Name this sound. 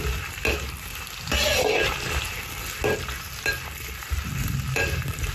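stir-frying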